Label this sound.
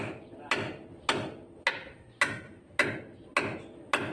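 hammer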